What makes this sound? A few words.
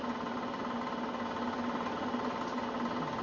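milling machine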